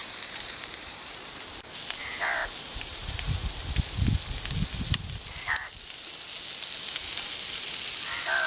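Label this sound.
frying fish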